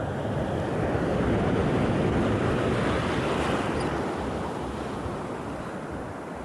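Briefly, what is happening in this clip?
Sea surf washing in around the shallows.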